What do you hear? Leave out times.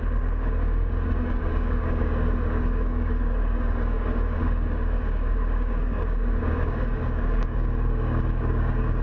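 Single-engine light aircraft's engine and propeller heard from the cockpit.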